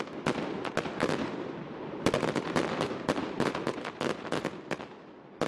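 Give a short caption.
Fireworks display: a rapid, dense run of bangs from aerial shells bursting.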